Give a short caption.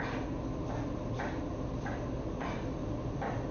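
Kitchen knife chopping tomatoes on a wooden cutting board.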